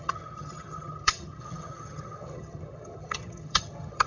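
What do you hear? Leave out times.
Scattered sharp clicks and light taps from a smartphone being handled and pressed down on a cloth on a silicone repair mat, over a low steady hum.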